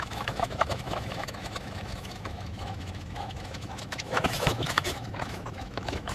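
Light, scattered clicks and knocks of hard plastic parts as an EK Civic's AC control unit is worked free of the dash fascia, with a short flurry of rattling about four seconds in.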